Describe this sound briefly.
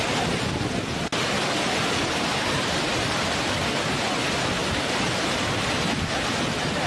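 Waterfall: a steady, loud rush of falling water.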